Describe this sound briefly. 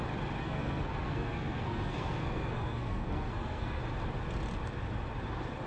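Town street traffic noise: a steady low rumble of vehicle engines and tyres on the road.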